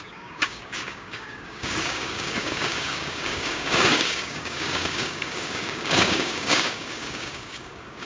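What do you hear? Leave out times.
Rustling and crinkling of a plastic-backed rug being unfolded and shaken out over a tent's groundsheet.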